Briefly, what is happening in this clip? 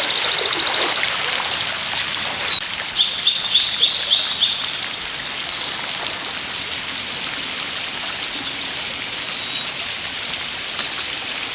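Steady rush of flowing water, with birds chirping in short rapid trills several times.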